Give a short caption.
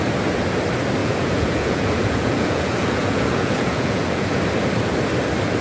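River whitewater rapids rushing steadily over rocks.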